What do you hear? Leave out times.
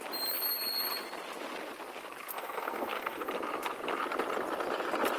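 Passenger train running on the rails.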